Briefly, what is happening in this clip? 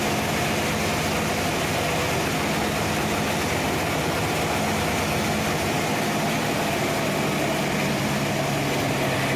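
Vertical band sawmill running with a loud, steady whir.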